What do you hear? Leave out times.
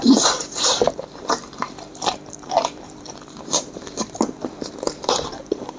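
A person chewing and crunching on spicy chicken feet close to the microphone: many irregular crunches and smacks of varying loudness.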